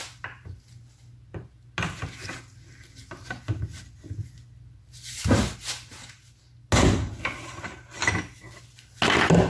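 Tools knocking and clanking on an old self-levelling suspension accumulator held in a vise while its rusted hose nut is worked loose. It is a string of separate knocks with short gaps between them, and the loudest come in the second half.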